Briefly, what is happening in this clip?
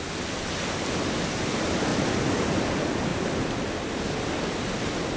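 Ocean surf.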